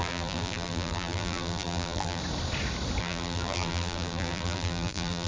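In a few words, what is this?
dog swimming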